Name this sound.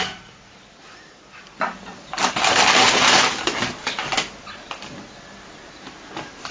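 plates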